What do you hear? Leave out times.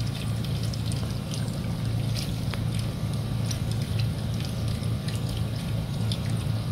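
Water trickling and dripping into a garden pond, with many small splashes, over a steady low hum.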